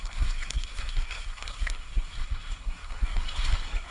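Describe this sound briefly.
Wind buffeting the microphone of a handlebar-mounted camera on an e-bike riding fast over a rough forest trail: a continuous low rumble scattered with rattles and knocks from the bike over bumps.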